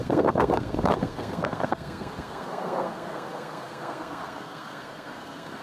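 2014 Case 580SN backhoe loader's diesel engine running while the backhoe arm is worked: loud, uneven bursts over the first two seconds, then a steadier, quieter running sound.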